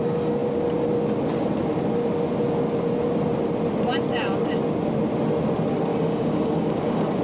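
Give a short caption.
Steady cabin noise inside the Space Shuttle Columbia's flight deck during the final descent to the runway: a continuous hum and rush.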